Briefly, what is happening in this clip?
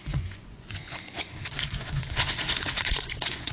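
Trading card pack's shiny plastic wrapper being torn open and crinkled by gloved hands. Scattered rustles come first.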